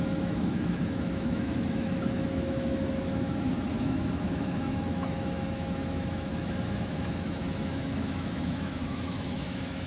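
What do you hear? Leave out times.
Industrial machinery running steadily.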